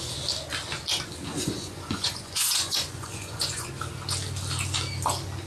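Close-up eating sounds of people eating rice and curry with their hands: chewing, small wet mouth smacks and finger licking, with one louder wet sound about two and a half seconds in.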